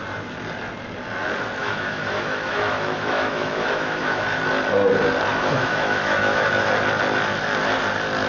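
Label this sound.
massage gun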